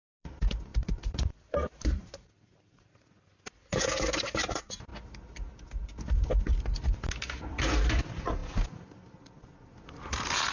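Food-preparation handling sounds on a baking tray: scrapes, clicks and light knocks as food is placed and moved by hand and with a spoon, coming in several separate bursts with short silent gaps between them.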